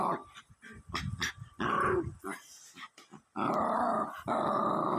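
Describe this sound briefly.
Jack Russell terrier puppy growling in a long run of short, throaty bursts.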